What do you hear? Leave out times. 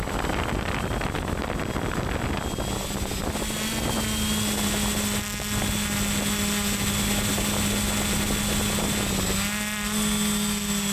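Electric motors and propellers of a small remote-controlled drone, heard from the camera it carries: a steady, loud hum.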